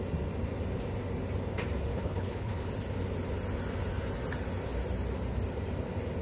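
A steady low rumble, with a faint click about one and a half seconds in.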